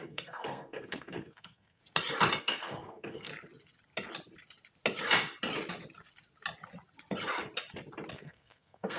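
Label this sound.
ladle stirring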